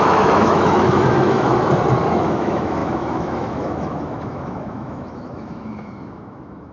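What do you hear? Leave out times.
Miniature-railway battery-electric locomotive and one carriage running past on the track.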